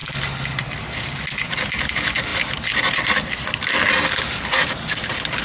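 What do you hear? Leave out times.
Hands working wires and a plastic wiring loom along a Jeep's door sill and seat base: scattered rustles, scrapes and small clicks.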